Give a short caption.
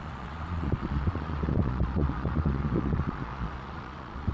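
Wind rumbling and buffeting on a phone microphone outdoors, with irregular knocks from handling, gustier in the first two-thirds and calmer later.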